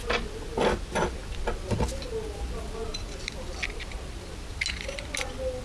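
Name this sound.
hand plane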